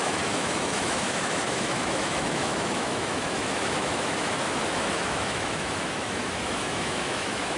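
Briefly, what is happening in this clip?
Sea waves breaking and washing among rocks on the shore.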